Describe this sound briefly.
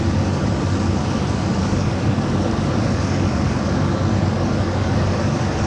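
Cessna 208 Caravan's Pratt & Whitney Canada PT6 turboprop engine and propeller running steadily on approach for landing, heard inside the cockpit together with airflow noise: an even, loud drone with a low hum.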